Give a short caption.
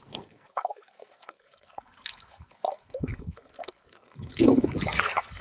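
Kayak paddle dipping and water splashing and gurgling against an inflatable kayak's hull in irregular strokes.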